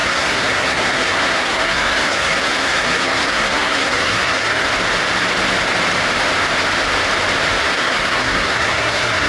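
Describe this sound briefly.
Steady rain falling on a wet parking lot: an even hiss of rainfall with no individual drops standing out.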